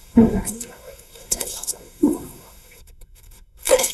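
Liquid splashing and dripping in a pressure cooker as ground spices are mixed into lentils and water, in a few separate splashes.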